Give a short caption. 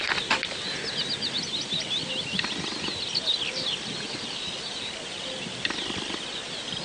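Small birds chirping and twittering in a steady chorus of short, quick calls.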